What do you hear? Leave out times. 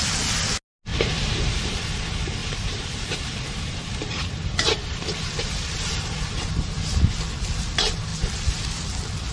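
Onions, tomatoes and dried red chillies sizzling in oil in a black iron kadai, stirred with a metal perforated ladle that scrapes the pan now and then; the masala is at the sautéing stage, frying until soft.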